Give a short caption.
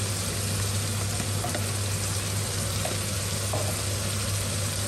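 Goat liver masala sizzling in a stainless steel kadai as yogurt is stirred into it with a spatula. The spatula scrapes the pan in short strokes, with a steady low hum underneath.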